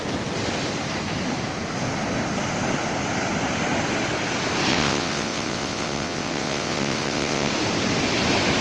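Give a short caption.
Ocean surf.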